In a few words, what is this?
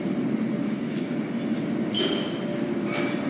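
subway train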